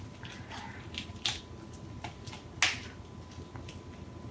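Small plastic toy blind-pack packaging being handled and opened by hand: faint crinkling with a few sharp clicks, the loudest near three seconds in.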